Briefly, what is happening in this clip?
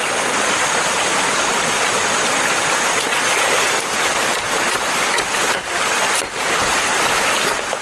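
Steady rushing noise like rain or running water.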